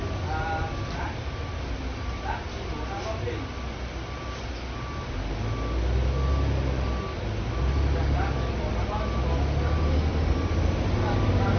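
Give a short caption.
Cummins ISM diesel engine of a 2000 Neoplan AN440A transit bus, heard from inside the cabin, pulling the bus along.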